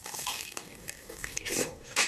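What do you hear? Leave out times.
Close-miked eating of fruit tanghulu: the hard sugar-candy shell cracking and crunching between the teeth, with many sharp crunches in quick succession and chewing between them.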